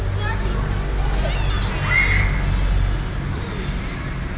安東公園, Da'an District, Taipei City - in the Park
Mother and child, in the Park